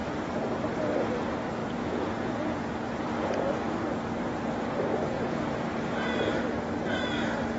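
Rock pigeons cooing over and over, with a steady low hum underneath. Near the end come two short, higher calls from another bird.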